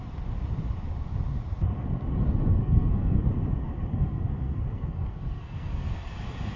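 Wind buffeting the microphone of a camera on a moving bicycle, a steady low rumble. The noise changes abruptly about one and a half seconds in.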